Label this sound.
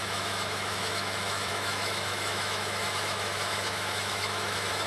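bandsaw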